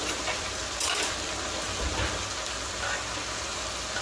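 Ground beef and vegetables sizzling softly in a nonstick skillet, with a spoon scraping through the pan once about half a second in and a few light clicks of the spoon later.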